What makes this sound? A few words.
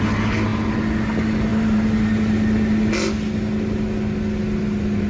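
car engine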